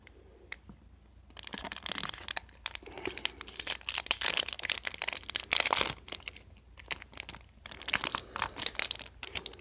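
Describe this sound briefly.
Star Trek card game booster pack wrappers being torn open and crinkled by hand.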